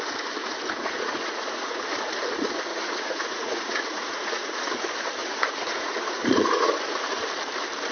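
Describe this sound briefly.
Fountain water splashing steadily into its basin.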